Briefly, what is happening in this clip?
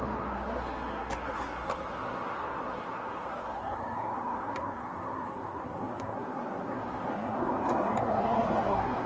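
Steady road and engine noise of a car driving, heard from inside the car.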